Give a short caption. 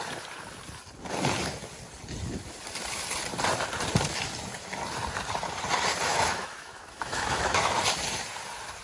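Downhill skis hissing and scraping through chopped-up snow.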